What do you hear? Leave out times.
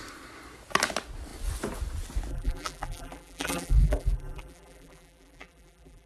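Irregular rustling and low thuds as a foil coffee bag is picked up by hand and set back down on carpet.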